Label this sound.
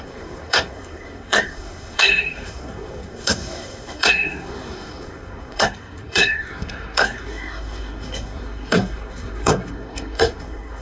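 hammer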